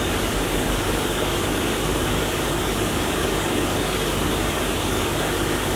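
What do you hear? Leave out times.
Steady, even hiss of room tone, with no other sound standing out.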